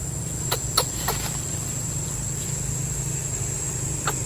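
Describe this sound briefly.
Short rising squeaks from a young macaque.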